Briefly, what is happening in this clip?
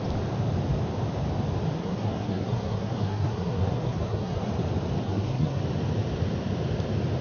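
Steady rush of river water pouring over a weir, an even hiss with no breaks.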